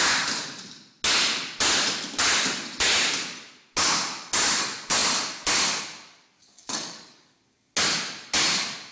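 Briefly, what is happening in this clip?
Hammer blows on hard disk drives, smashing their metal casings.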